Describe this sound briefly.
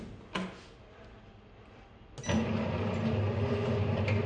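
A couple of knocks.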